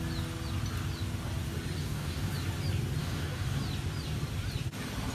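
A small bird chirping repeatedly, short falling chirps about twice a second, over a steady low background rumble.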